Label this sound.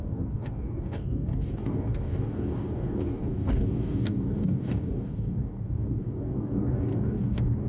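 car engine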